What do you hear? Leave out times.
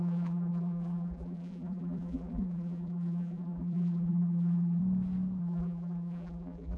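Footsteps crunching through snow in a quick even rhythm.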